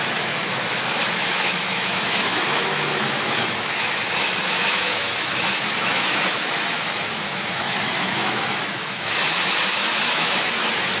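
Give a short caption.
Engines of several demolition derby cars running and revving at once, their rising and falling pitches overlapping in a loud, continuous wash of noise.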